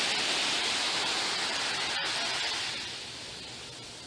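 Small waves breaking and washing up a sandy beach: a steady rush of surf that eases off after about three seconds.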